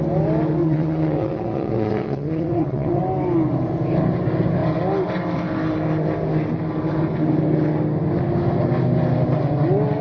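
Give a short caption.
Several GT3 race car engines running hard on the circuit, overlapping, their pitch rising and falling as they brake, shift and accelerate.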